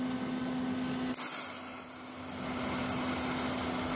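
TIG welding arc struck about a second in with a sudden crackle, then a steady hissing buzz as a fusion pass is run without filler rod on a steel tube fitting. Before the arc there is a steady low hum.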